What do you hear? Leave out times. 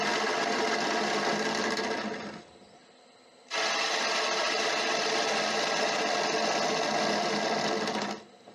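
Turning tool cutting a monkey puzzle bowl spinning on a wood lathe.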